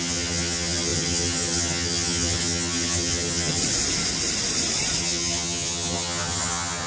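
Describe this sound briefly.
Steady rushing of water falling from an artificial rock waterfall.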